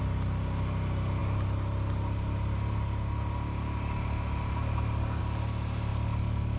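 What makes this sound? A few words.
vehicle engine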